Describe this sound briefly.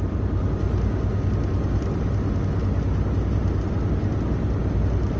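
Steady low drone of a Volvo VNL860 semi truck's engine and tyre noise, heard from inside the cab while cruising at highway speed.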